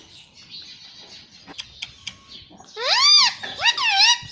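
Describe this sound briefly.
Indian ringneck parakeet calling.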